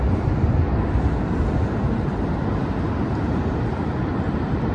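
Steady low rumble of wind buffeting the microphone, with no distinct events.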